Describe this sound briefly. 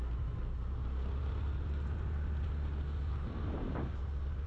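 Motorcycle running at a steady riding pace, with heavy wind rush on the microphone. A few short sharp knocks break through now and then.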